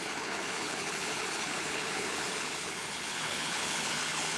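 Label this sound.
tractor engine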